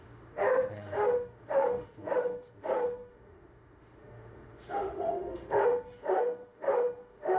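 A dog barking in two runs of about five short barks each, roughly two barks a second, with a pause of about two seconds between the runs.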